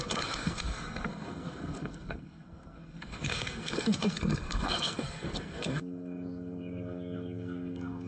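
Irregular knocks, clicks and rustling of handling on a bass boat's deck for about six seconds, then a sudden switch to a steady electric motor hum made of several tones, with faint bird chirps over it.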